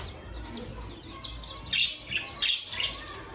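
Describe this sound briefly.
Chicks peeping in a rapid run of short, high chirps, with a few brief flurries of wing flapping or rustling.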